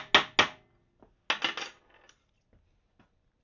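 Hammer tapping a brass drift against the seized piston of a clutch master cylinder, sharp metallic strikes about four a second, driving the stuck piston down into its bore to get it moving. The strikes stop under a second in, followed by a brief clatter of three quick metallic knocks.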